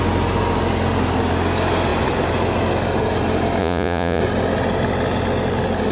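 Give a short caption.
Kubota B2441 compact tractor's three-cylinder diesel engine running steadily while driving a PTO blower sprayer, a steady engine drone under the rushing air of the sprayer fan.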